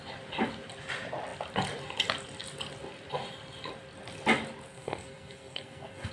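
Soft, irregular wet clicks and smacks of eating chicken biryani by hand: chewing, and fingers working the rice in a foil tray, over a faint steady hum.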